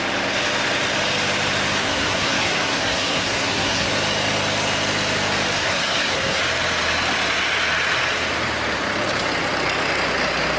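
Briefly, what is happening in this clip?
IH McCormick 276 tractor's diesel engine idling steadily.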